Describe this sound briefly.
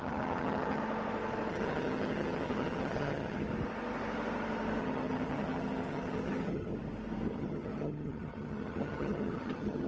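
Telehandler engine running steadily with a held hum as the boom carries the man basket.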